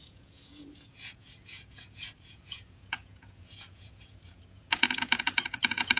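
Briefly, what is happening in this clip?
Ripe palmyra palm fruit rubbed hard against a rope-woven string cot to press out its pulp: a long run of irregular crackling and rubbing.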